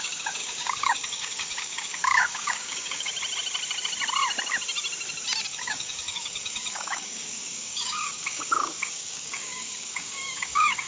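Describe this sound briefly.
Trích ré rails calling: many short, sharp notes at irregular intervals over a steady high hiss, the kind of call recording played through a speaker to lure these birds at night.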